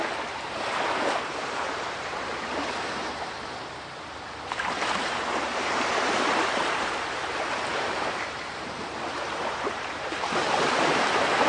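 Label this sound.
ocean waves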